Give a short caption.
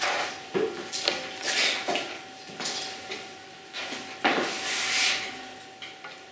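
Handling noise as a stethoscope is fetched and its earpieces fitted: a string of irregular soft rustles and scrapes of clothing and tubing.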